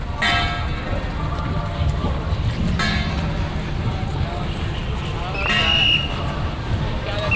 Matsu Pilgrimage Procession, A lot of people, Directing traffic, Whistle sound, Footsteps